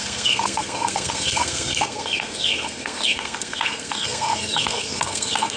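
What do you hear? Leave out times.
Chicks peeping over and over with a hen clucking.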